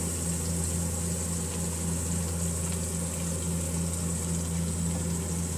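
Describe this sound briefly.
Tomato, herbs and spices frying in hot oil in a pot, sizzling while a wooden spoon stirs them, the spoon clicking against the pot now and then.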